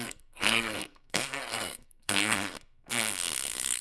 Sound effects > Human sounds and actions
wet fart sounds
Made this with my mouth :D